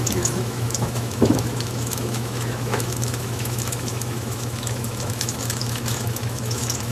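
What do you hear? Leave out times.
Spoonfuls of apple-cinnamon dough deep-frying in a pan of hot oil: a steady sizzle, with a few sharp clicks of a metal spatula and tongs against the pan. A low steady hum runs underneath.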